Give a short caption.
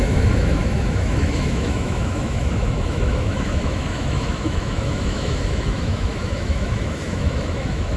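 Twin-engine jet airliner on approach.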